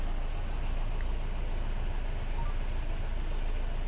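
Car engine idling steadily with the even hum and hiss of traffic around it, heard from inside the car's cabin while it stands at a toll booth.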